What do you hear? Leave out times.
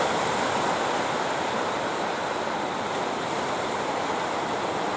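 Ocean surf breaking on a beach.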